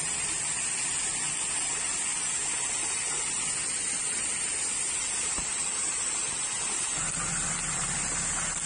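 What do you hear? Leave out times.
Steady rushing of water from small waterfalls pouring into the river, with a steady high hiss.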